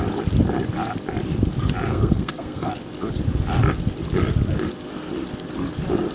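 A herd of reindeer grunting, their low calls overlapping one another.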